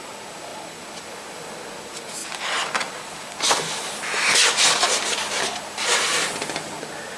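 Pages of a large hardcover art book being turned and handled: a series of short paper rustles and slides, the loudest about halfway through.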